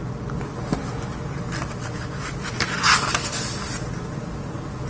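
Soft rustle and swish of paperback pages as the book is opened and leafed through, with a few light clicks of the cover; the loudest page swish comes about three seconds in.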